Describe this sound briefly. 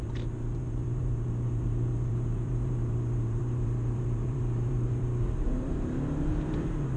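Toyota Camry Hybrid on the move: a steady low drone of engine and road noise.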